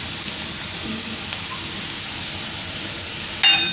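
Okra and onions frying in a pan with a steady sizzle. Near the end comes a sharp metallic clink that rings briefly.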